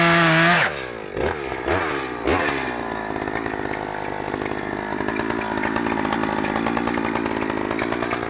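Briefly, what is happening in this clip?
Echo CS-590 Timberwolf two-stroke chainsaw with a 20-inch bar and full-chisel chain, running at full throttle while cutting through a large log.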